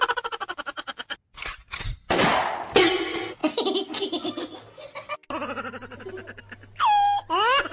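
Bursts of human laughter in quick rhythmic pulses, spliced in several short pieces with abrupt cuts. About six and a half seconds in, a cat gives a drawn-out yowl that falls and then rises in pitch.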